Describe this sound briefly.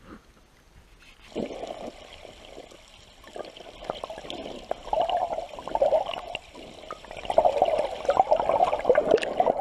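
River water gurgling and rushing around a camera held under the surface, muffled and surging.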